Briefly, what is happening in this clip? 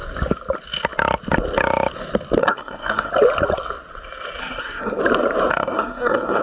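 Muffled water sounds picked up by a camera held underwater: gurgling and bubbling, with scattered clicks and knocks throughout.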